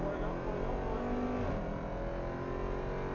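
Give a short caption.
Jeep Grand Cherokee Trackhawk's supercharged 6.2-litre V8 at full throttle on a drag-strip pass, heard from inside the cabin. The pitch climbs through each gear.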